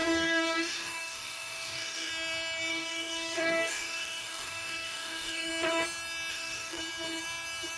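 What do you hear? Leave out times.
Flex FX4111 cordless oscillating multi-tool running with a steady buzzing hum as its blade cuts through chunks of meat on a wooden board. About a dozen short, sharp knocks are spread through it.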